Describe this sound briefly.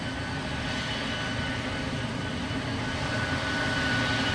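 Combine harvester running while it cuts soybeans.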